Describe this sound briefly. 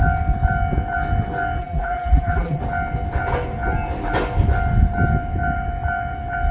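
Japanese level-crossing warning alarm ringing without a break: a steady tone under a rapid, evenly pulsed higher ding, signalling that the crossing is closed.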